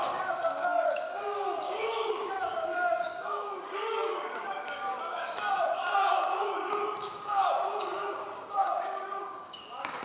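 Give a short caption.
Futsal being played on a wooden indoor court: sharp ball kicks and players' shoes on the floor, echoing in a large sports hall, with players calling out.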